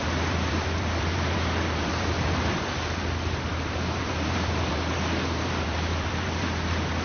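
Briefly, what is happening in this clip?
Boat's bow wave rushing and splashing as the hull cuts through the water: a steady, even wash, with a steady low hum underneath.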